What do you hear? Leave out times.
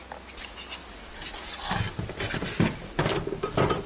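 Small clicks and scrapes of a rubber oil hose being pushed and worked into a hole in the plastic crankcase housing of a Stihl MS 210/230/250 chainsaw.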